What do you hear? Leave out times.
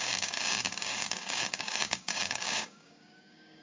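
Wire-feed welder arc welding steel.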